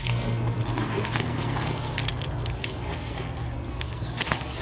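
Plastic courier mailer bag crinkling and tearing as a utility knife slices it open, with scattered sharp crackles. A steady low hum runs underneath.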